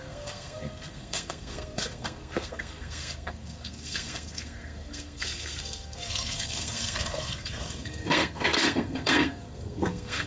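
Water splashing and dripping in a plastic basin as things are washed by hand, with scattered light knocks. Three louder splashes come close together near the end.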